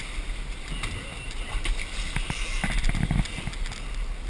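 Choppy sea water splashing and sloshing against the side of a sportfishing boat over a low steady rumble. A faint voice rises briefly about three seconds in.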